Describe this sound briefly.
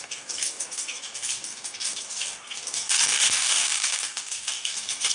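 Mustard seeds crackling and spattering in hot oil in a small steel pan.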